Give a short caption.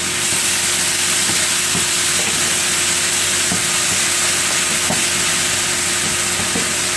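Cauliflower rice sizzling in a hot pan while two wooden spatulas toss and scrape it, with scattered light taps of the spatulas against the pan. The rice is being browned with its seasoning.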